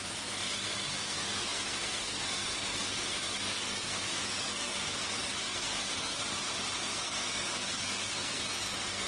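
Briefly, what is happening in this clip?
Water running steadily through a water meter into a 20-litre bottle being filled: an even hiss of flowing water over a steady low hum.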